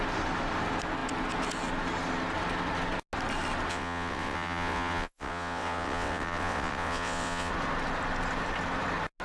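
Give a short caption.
Engine and road noise heard inside a moving road vehicle, a steady low hum over tyre and wind noise.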